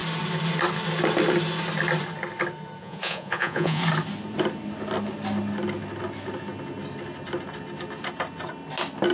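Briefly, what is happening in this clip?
Irregular metal clicks, knocks and clanks from hand tools and sheet-metal parts as an old rusty refrigerator is taken apart.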